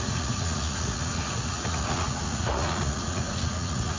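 Steady hiss with a low rumble underneath, and one short, soft thump about two and a half seconds in.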